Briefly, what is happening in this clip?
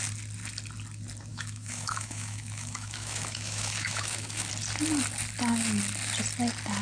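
Close-miked ASMR sounds of a mimed dental scaling: scattered soft clicks and crunches with two longer hissing scrapes.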